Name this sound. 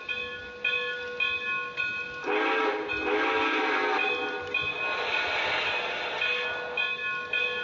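model train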